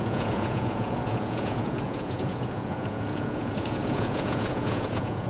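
Isuzu Giga dump truck's 380 PS diesel engine running as the truck rolls over a rough gravel track, with the cab rattling and clattering continuously and loose gravel clicking under the tyres.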